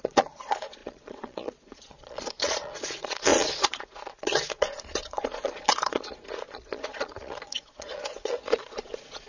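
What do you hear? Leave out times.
Close-miked eating of spicy sauce-coated chicken feet: bites, chewing and wet mouth smacking, going on irregularly throughout with small crunches of cartilage.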